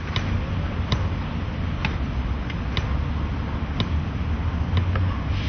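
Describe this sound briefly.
A soccer ball being kicked and juggled on the foot.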